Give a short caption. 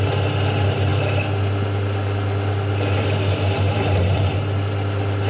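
Milling machine spindle running with a steady hum while an 8 mm milling cutter cuts a flat onto the top of a broken bolt.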